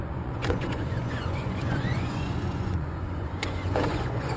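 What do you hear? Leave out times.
Radio-controlled rock crawler truck's electric motor and geared drivetrain running with a steady low hum as it crawls over concrete and rock. A handful of sharp knocks come as its tyres and chassis strike the rock.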